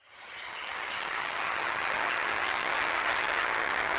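Audience applauding, the clapping swelling to full within the first second and then holding steady.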